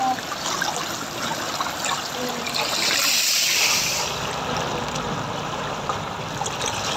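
Calm sea water lapping at a pebbly, rocky shoreline, with faint trickles and small ticks. One small wave washes in, swelling to a soft hiss about three seconds in, then fades.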